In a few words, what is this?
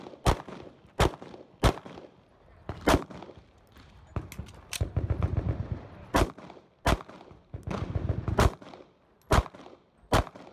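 pistol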